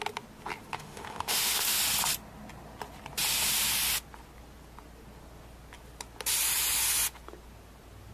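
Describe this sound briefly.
Mist spray bottle spraying water onto houseplant leaves.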